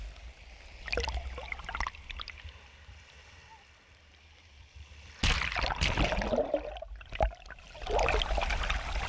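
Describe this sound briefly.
Small sea waves breaking and sloshing over a camera held at the waterline.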